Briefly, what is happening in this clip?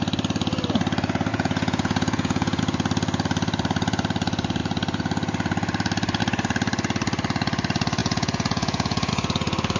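Engine-driven water pump running steadily and loudly as it pumps a fish pond nearly dry.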